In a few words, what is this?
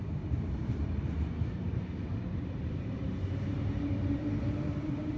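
train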